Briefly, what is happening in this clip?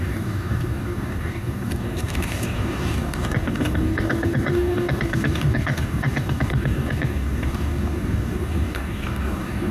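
Mallard duck call blown hard in a run of quick quacks: a soft, fast chatter first.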